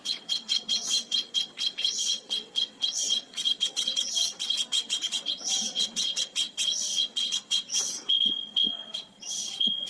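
Young munias (emprit) giving rapid, continuous begging chirps while being hand-fed from a syringe. From about seven and a half seconds in, clearer, sharper short call notes, some in pairs, join the chirping.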